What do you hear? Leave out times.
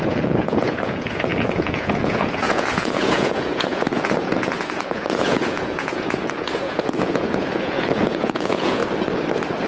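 Many fireworks and firecrackers going off at once across a town: a dense, unbroken crackle of overlapping pops and bangs.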